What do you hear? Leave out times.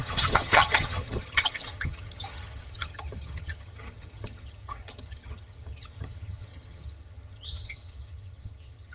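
River water splashing and sloshing at the side of a small wooden boat as a fishing hand line is jerked through it and recast.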